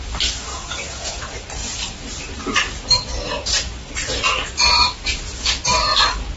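Metal spoons clinking and scraping against ceramic bowls of porridge: scattered light taps, with two brighter ringing clinks about four and a half and five and a half seconds in.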